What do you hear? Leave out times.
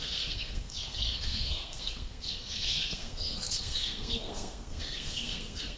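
Small birds chirping and twittering: many short high chirps overlapping in a continuous run.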